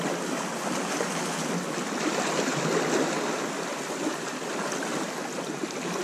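Calm sea washing gently against shoreline rocks: a steady hiss of small waves and lapping water, starting after a brief moment of silence.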